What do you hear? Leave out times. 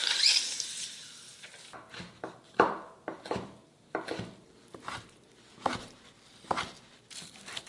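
A hand peeler scraping shreds off a carrot over a wooden board in quick strokes.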